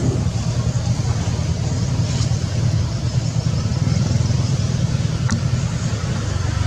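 A steady low engine rumble of nearby motor traffic, with one sharp click about five and a half seconds in.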